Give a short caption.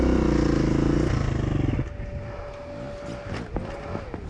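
Enduro dirt bike engine under load, its pitch rising and falling with the throttle.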